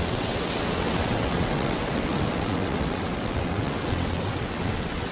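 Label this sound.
lava ocean entry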